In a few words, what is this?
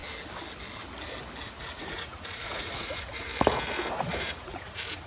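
water splashing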